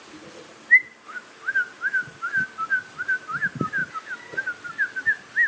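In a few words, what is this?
whistling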